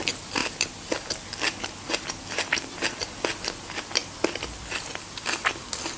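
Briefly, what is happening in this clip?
Crisp lettuce leaves being chewed: many small irregular crunches.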